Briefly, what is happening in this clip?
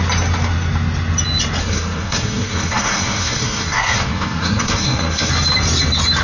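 Excavator's heavy diesel engine running steadily during demolition.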